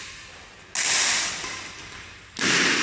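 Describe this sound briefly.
Badminton rackets striking a shuttlecock in a rally.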